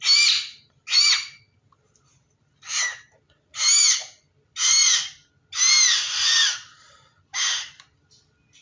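Three-week-old hill myna chick giving harsh begging calls while being hand-fed: seven squawks with short gaps between them, most about half a second long, one about two-thirds of the way through lasting about a second.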